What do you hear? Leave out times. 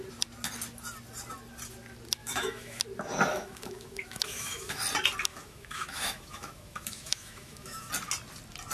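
Hand rubbing salt and spice paste into scored koi fish on a clay plate, with scattered small clicks and taps of kitchenware.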